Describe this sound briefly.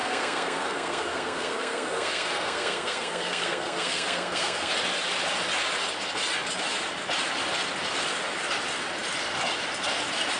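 Loaded tank wagons of a freight train rolling past at close range: a steady rumble of steel wheels on rail with repeated clickety-clack over the rail joints and some wheel squeal.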